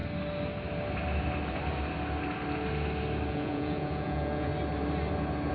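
Ambient soundtrack played loud through speakers: a steady low rumble with long held tones over it.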